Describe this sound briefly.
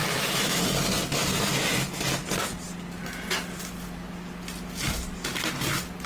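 Plastic bubble wrap and corrugated cardboard rustling and crinkling as they are pulled apart by hand.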